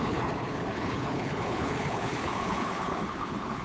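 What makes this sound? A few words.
diesel locomotive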